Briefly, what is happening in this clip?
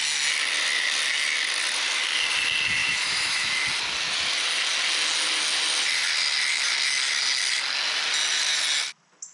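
Angle grinder running and grinding steel on a broken tiller's tine mounting plate, preparing it for welding.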